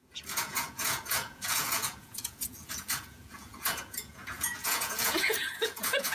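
A parrot's beak clicking and tapping at its seed dish and the wire cage: a quick, irregular run of sharp clicks.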